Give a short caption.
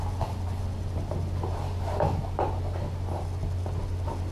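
Boxes being handled: a scatter of light, irregular knocks and clicks.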